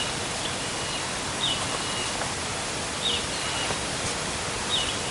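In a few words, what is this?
bird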